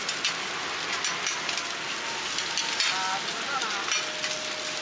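Eggs frying in oil on a wide flat griddle: a steady crackling sizzle with many small pops.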